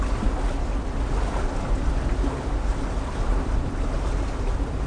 Soundscapes > Nature
A morning recording at Delph Reservoir, Bolton. Recording taken from Reservoir bank on the walkway. Tascam DR-05X. Stereo. 96Khs.
field-recording, lapping, reservoir, water, wind